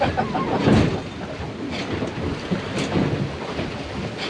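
Strong wind buffeting the microphone and choppy sea washing against a small boat's hull. There is a heavy low thump about a second in and a few sharper knocks after it.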